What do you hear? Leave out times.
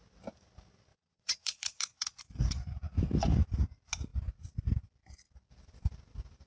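Empty plastic bottles handled on a work mat.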